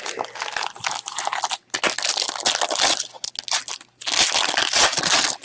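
Foil trading-card pack wrappers crinkling and tearing as packs are handled and ripped open, in loud crackly bursts broken by two short pauses.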